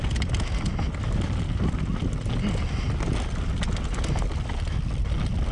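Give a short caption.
Mountain bike descending a rough dirt singletrack at speed: wind buffets the action camera's microphone with a heavy rumble, while tyres over roots and rocks and the bike's chain and frame keep up a constant clatter of knocks and rattles.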